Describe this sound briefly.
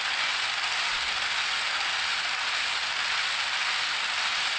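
HO scale covered hopper train rolling past, a steady, dense clicking rattle of many small wheels running over the rail joints and the double crossover turnout.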